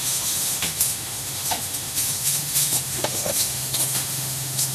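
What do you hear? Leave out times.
Street-food stall background.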